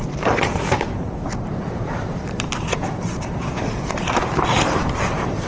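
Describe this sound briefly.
Soft rustling and a few light clicks from paper and desk items being handled, over a steady low room hum.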